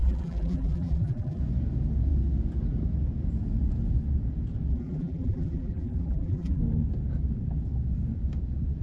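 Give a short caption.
A vehicle driving through town streets, heard from the moving vehicle: a steady low engine and road rumble.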